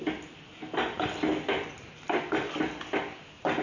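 Wooden spatula stirring thick, soft-cooked millet and lentil mash in an aluminium pressure cooker: repeated short scrapes and knocks against the pot, irregular, two or three a second.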